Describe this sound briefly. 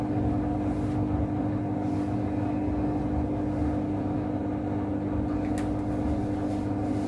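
Samsung Ecobubble front-loading washing machine running early in a cotton cycle.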